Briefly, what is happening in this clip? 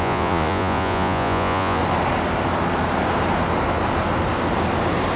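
Heavy diesel asphalt-paving machinery running steadily.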